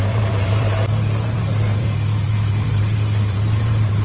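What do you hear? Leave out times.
Metal lathe turning a steel CV-joint drive shaft: the motor and spindle hum steadily while the tool bit cuts the shaft end with a gritty scraping.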